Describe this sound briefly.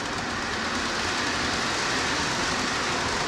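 Lionel O gauge toy train running on three-rail track: a steady rolling rumble of metal wheels and motor with light clickety-clack over the rail joints.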